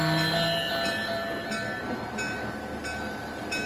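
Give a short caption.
Battery-powered toy trains running on plastic track.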